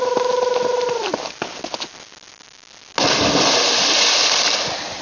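A person's long held yell during a cliff jump. About three seconds in, the jumper hits the lake with a sharp, loud splash, and spray hisses for about two seconds after it.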